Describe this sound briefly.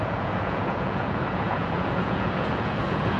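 BNSF grain train passing: the diesel locomotives and a long string of covered hopper cars rolling along the track, a steady noise of engines and wheels on rail that grows gradually louder as the train comes closer.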